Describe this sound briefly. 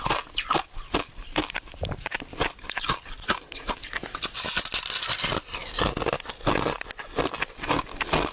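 Close-miked crunching of thin, brittle ice being bitten and chewed: a dense, unbroken run of sharp cracks and crackles.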